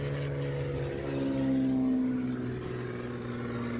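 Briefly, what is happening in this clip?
Small propeller airplane's engine at full takeoff power as it climbs out and passes.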